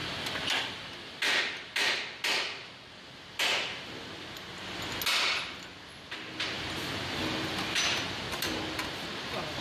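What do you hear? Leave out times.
Metal-on-metal knocks and clanks from tools on a truck cab shock absorber and its mount.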